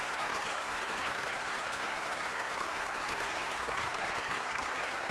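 A large lecture-hall audience applauding, steady and even throughout.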